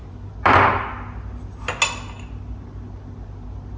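A small glass bowl is set down on a stone worktop with one loud knock and a brief ring. About a second later there are two quick, sharp clinks of a metal tablespoon against glass as poppy seeds are scooped.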